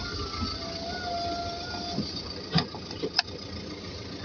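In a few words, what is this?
car door motor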